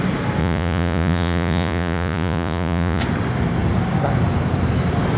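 Steady road traffic noise: a continuous rumble and hiss of passing vehicles, heard from a pedestrian footbridge.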